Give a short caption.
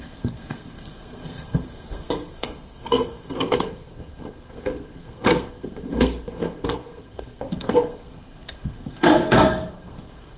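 Scattered clicks, taps and knocks of a hand tool and bolt hardware against a porcelain toilet while a tank-to-bowl bolt is being loosened.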